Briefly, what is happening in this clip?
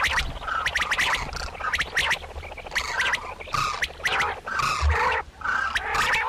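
Common quail calling loudly in rapid runs of harsh, clicking calls.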